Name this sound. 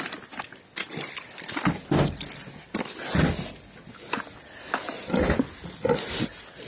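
pig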